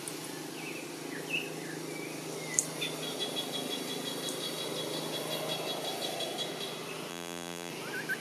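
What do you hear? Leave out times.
Outdoor ambience.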